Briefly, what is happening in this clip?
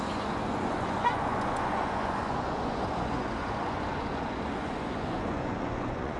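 Steady city road traffic, a continuous rumble and hiss of cars.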